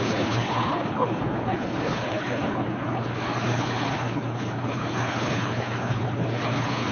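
A motorboat under way: a steady low engine drone under constant rushing wind on the microphone and water noise.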